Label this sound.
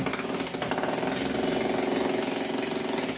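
demolition hammer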